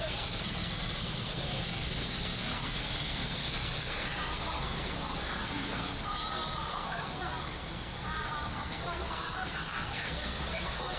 Xinyi Rd., Shengang Township - Traditional market
Walking in the market, Traffic sound, Vendors, motorcycle
Changhua County, Taiwan